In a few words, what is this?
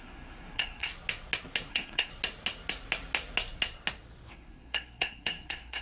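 hammer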